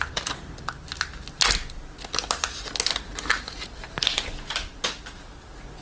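Hockey card pack wrapper being torn open and handled by hand, a string of irregular rustles and crackles.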